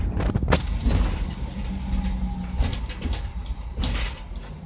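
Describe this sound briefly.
Low, steady rumble of a car's engine and tyres heard from inside the cabin while it creeps along in traffic, with a few brief knocks.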